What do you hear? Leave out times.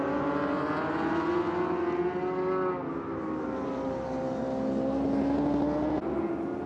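Racing superbike engine at high revs.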